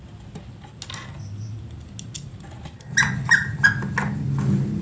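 A hand tool bolting the belt-wheel bracket of a sewing machine stand: a few light metal clicks, then about three seconds in three short, high squeaks in quick succession over a low, steady hum.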